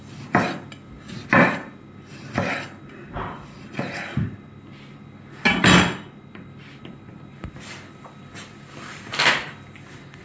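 Chef's knife slicing cherry tomatoes on a wooden cutting board: separate sharp knocks of the blade on the board, about one a second at first. One much louder knock comes about six seconds in, as the knife is set down on the board, and a softer one follows near the end.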